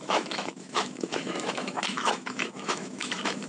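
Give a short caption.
Close-miked chewing and crunching as a mouthful of rice and chicken is eaten by hand.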